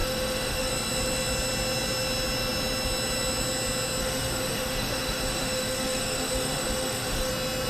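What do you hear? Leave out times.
Olivetti NetStrada 3200 server running, a steady hum with several fixed whining tones.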